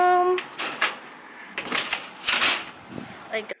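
A woman's voice held on one drawn-out note for about half a second, followed by scattered clicks and rustling noise, with talking again near the end.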